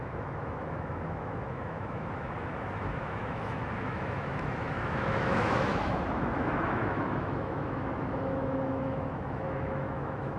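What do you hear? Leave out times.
Steady outdoor road-traffic noise.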